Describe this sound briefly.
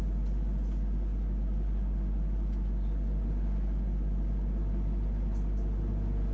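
A Sydney Trains Millennium electric multiple unit running along the track, heard from inside the driver's cab.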